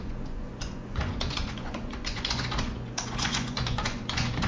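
Computer keyboard keys clicking in quick, irregular runs of keystrokes as code is typed.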